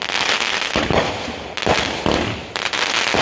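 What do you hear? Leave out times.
Consumer multi-shot aerial fireworks cake firing shot after shot.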